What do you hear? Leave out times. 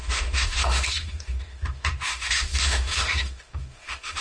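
A small knife cutting unpeeled eating apples into wedges on a wooden chopping board: about half a dozen separate cuts and scrapes of the blade through the fruit, with low knocks on the board.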